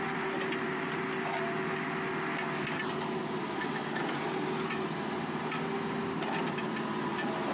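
Caterpillar backhoe loader digging, heard faintly: a low, steady engine hum with scattered light clicks and knocks as the bucket works the soil, several clustered near the end.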